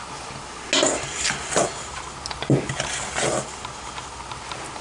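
A metal measuring cup knocking and scraping against a stainless steel mixing bowl as flour is tipped in: a sharp knock about a second in, then several lighter clinks and scrapes over the next two and a half seconds.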